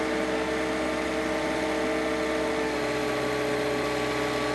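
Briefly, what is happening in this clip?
Compact tractor engine running steadily at a constant speed, its pitch shifting slightly a few times as the loader is worked.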